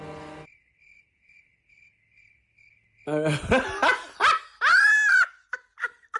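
A string of loud, high-pitched whining calls that rise and fall in pitch, starting about three seconds in, after a faint run of evenly spaced high pips.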